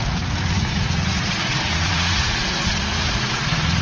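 Batter-coated snakehead fish fritters deep-frying in a pan of hot oil: a steady, loud sizzle, with a low hum underneath.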